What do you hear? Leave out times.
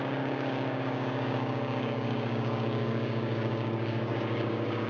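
Light twin-engine propeller aircraft flying overhead.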